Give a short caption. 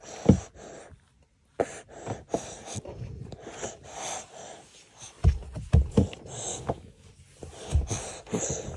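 Baby breastfeeding, with irregular soft clicks of suckling and swallowing and short breaths through the nose.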